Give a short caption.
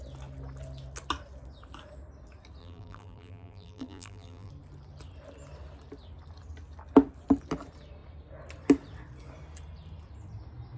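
Close-up eating sounds of black bean noodles (jjajangmyeon): wet slurping and chewing, with a few sharp clinks of metal forks against ceramic plates.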